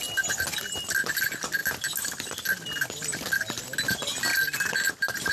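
Horse hooves clip-clopping irregularly on a cobblestone path, many sharp knocks at an uneven pace, with a high pulsing ring.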